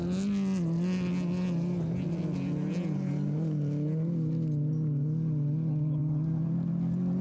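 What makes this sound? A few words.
rally car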